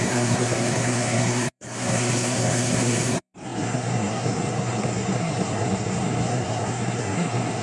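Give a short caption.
A steady rushing, fan-like noise with a low hum underneath, cutting out for an instant several times.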